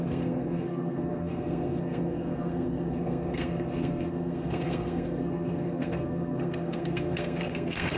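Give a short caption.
Flour being poured from a plastic zip-top bag back into a canister, with faint crinkles and rustles of the bag over a steady low hum.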